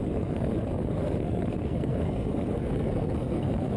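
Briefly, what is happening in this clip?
Motorcycle cruising at steady road speed, heard from a camera mounted on the bike: wind rushing over the microphone, mixed with engine and tyre noise, a steady low rumble without change.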